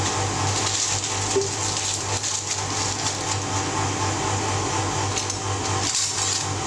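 Steady hissing rush of a gas stove burner and a pot of water on the boil, over a low steady hum.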